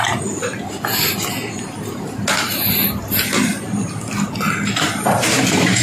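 Scattered light clicks and scrapes of a metal fork against a plastic food container, with paper packaging being handled.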